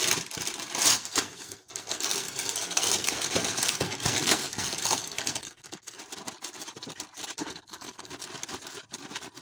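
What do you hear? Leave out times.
Baking paper rustling and crinkling as it is handled, folded and cut with kitchen scissors, with many short sharp clicks among the crinkling.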